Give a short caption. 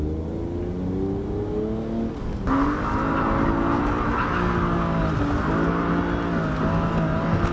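BMW engine heard from inside the cabin, revving hard and accelerating through the gears, its pitch climbing and dropping with each shift.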